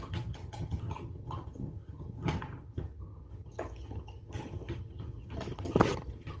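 German wirehaired pointer puppies eating dry kibble from a stainless steel bowl: scattered clicks and crunches, with a louder knock about five and a half seconds in.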